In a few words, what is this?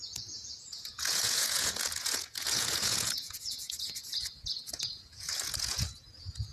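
frying food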